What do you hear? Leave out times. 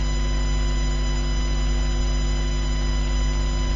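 Steady low electrical mains hum with a set of faint, unchanging higher tones over it. There are no audible handling sounds.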